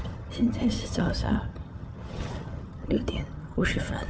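A woman whispering.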